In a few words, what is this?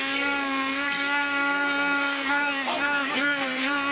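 bagpipes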